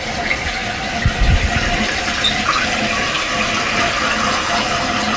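Newly installed Fluidmaster 400A toilet fill valve refilling the tank once the water supply is turned on: a steady hiss of water running in, with a faint steady tone in it.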